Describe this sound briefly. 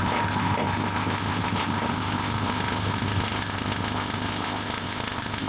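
Peugeot Boxer III's four-cylinder common-rail diesel engine idling steadily with a fast, even clatter.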